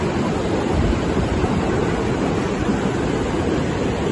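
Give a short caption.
A waterfall and the cascades below it: water rushing steadily over boulders in an unbroken wash of noise.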